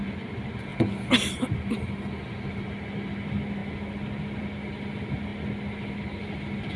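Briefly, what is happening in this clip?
Engine and road noise heard from inside the cabin of a moving vehicle.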